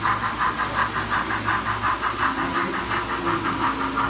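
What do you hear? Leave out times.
Rapido Trains OO gauge GNR Stirling Single model locomotive's DCC sound decoder playing rapid, even steam exhaust chuffs through its small onboard speaker as the model runs.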